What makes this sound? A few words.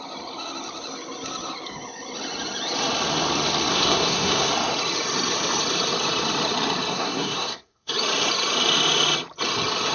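RC truck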